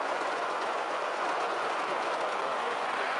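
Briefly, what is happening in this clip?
Model train running along layout track, a steady rattle of wheels on the rails with light clicking over the rail joints and points.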